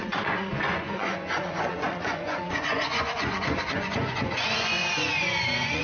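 A hand scraper dragged in quick repeated strokes along the edge of the countertop's sink cutout, scraping it clean. About four and a half seconds in it gives way to an electric drill boring into the wooden cabinet floor, its motor whine rising and falling in pitch.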